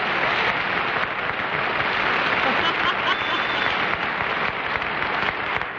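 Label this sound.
audience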